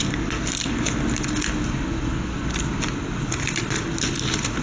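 Small gold-plated brass earring connector bars clicking against each other and against a plastic box and bag as fingers pick them out. Scattered light clicks and a little crinkling.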